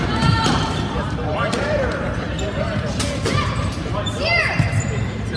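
Indoor soccer in a gym hall: sneakers squeaking on the court floor, the ball thudding off feet and the floor, and voices calling out over the echoing room.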